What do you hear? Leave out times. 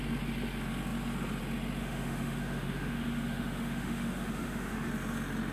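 LS compact tractor's diesel engine running steadily while pulling a box blade over loose dirt.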